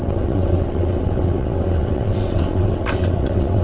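Steady low rumble and hum inside a stationary car, with a brief faint rustle about three seconds in.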